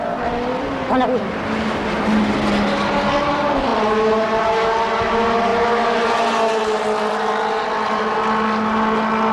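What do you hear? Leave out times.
Racing car engines running at sustained high revs, a steady drone with slow slight rises and falls in pitch.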